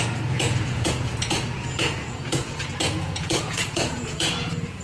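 Sharp knocks from pounding on a coconut palm trunk, about two a second, with a quick run of three just before they stop about four and a half seconds in.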